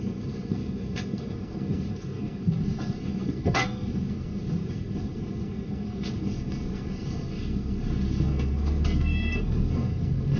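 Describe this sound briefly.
Inside the upper deck of a London double-decker bus.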